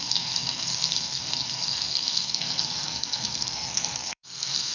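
Flour-coated tilapia frying in hot oil in a pan: a steady sizzling hiss, which cuts out for an instant about four seconds in.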